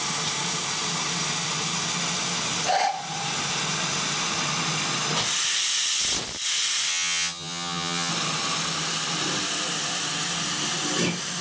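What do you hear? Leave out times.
GWR Modified Hall 4-6-0 steam locomotive No. 7903 Foremarke Hall letting off a steady hiss of steam.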